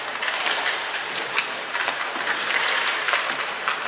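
Ice skate blades scraping and carving across the rink in a steady hiss, with several sharp clacks of hockey sticks and pucks.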